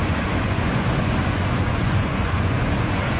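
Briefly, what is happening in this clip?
A debris flow of mud and boulders pouring down a waterfall: a loud, steady rushing rumble, deepest in the low end, with no let-up.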